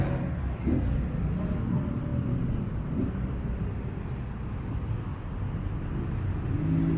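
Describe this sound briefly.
City street traffic.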